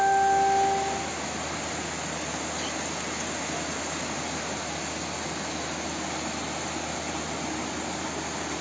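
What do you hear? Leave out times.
Steady rushing noise of a muddy flash flood torrent pouring down a street.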